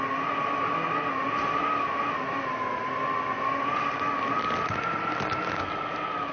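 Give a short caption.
Heavy gusty wind howling with a high, wavering whistle that holds a steady pitch and wobbles as the gusts rise and fall.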